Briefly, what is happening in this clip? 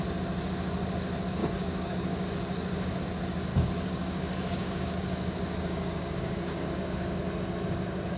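Steady machine hum, like an engine running, with a low drone and a few fainter higher tones.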